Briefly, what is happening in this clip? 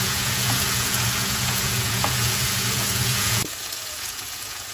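Sliced mushrooms and onions sizzling as they fry in oil in a nonstick pan, with a few light ticks.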